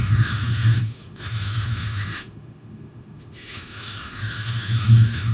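Butcher knife blade being drawn back and forth across a sharpening hone to put the edge back on, soft scraping in three stretches with short pauses between.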